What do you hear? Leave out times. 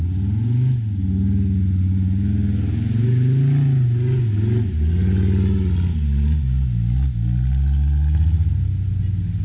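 Land Rover Discovery engine revving up and down over and over as the truck ploughs through a deep mud-water hole, with muddy water churning and splashing.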